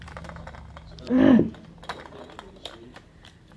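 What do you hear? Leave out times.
Plastic ball-track cat toy clicking and rattling in irregular small taps as a kitten paws the ball around its track.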